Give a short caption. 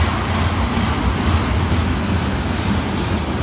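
Loaded freight train of tank cars and covered hopper cars rolling past at slow speed, its wheels rumbling steadily on the rails.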